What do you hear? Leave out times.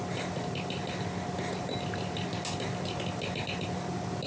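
Metal fork beating egg yolks in a ceramic bowl: faint quick clicks of the fork against the bowl, coming in runs.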